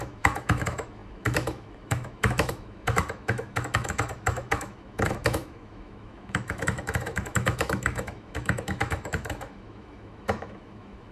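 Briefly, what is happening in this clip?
Typing on a mechanical Apple keyboard: fast, irregular runs of key clicks broken by short pauses, over a steady low hum.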